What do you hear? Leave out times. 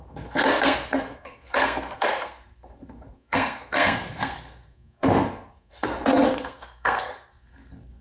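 Hands working parts and a tool inside a model boat hull: a string of about half a dozen sudden knocks and clatters.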